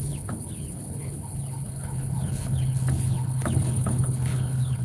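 Crickets chirping in a steady high trill, with chicks peeping in short falling notes and a few faint clicks as wire mesh is handled.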